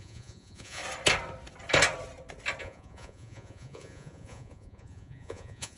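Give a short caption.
A rooster crowing, together with sharp knocks and clanks from an aluminium extension ladder being handled and repositioned against the house.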